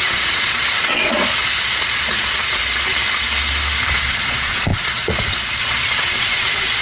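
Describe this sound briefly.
Pre-cooked shrimp going into a pan of hot canola oil.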